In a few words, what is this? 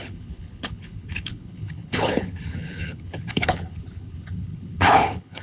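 climber breathing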